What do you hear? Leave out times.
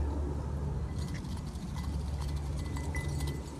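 Ducks moving about on grass.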